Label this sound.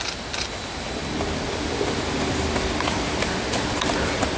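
footsteps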